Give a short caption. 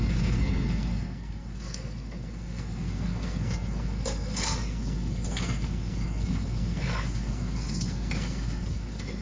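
Steaks and fish sizzling on a grill over open embers.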